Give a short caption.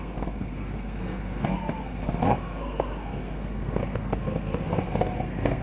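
Trial motorcycle engines running at low revs and blipping the throttle.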